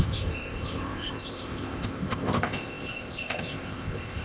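Small birds chirping in quick falling notes over a low steady rumble, with a couple of sharp clicks past the middle.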